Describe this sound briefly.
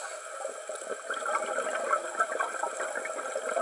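Underwater ambience through a dive camera's housing: a constant crackling hiss.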